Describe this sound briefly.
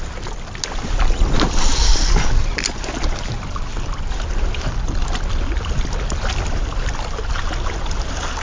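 Water lapping against a fishing kayak's hull.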